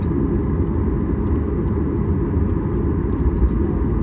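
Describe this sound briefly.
Cabin noise inside a Boeing 737-800 taxiing: a steady low rumble from its CFM56-7B engines at taxi power and the wheels rolling on the taxiway, with faint thin engine tones above it and an occasional light knock.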